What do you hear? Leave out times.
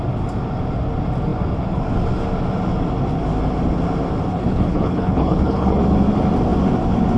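Güleryüz Cobra GD 272 city bus engine running steadily at idle.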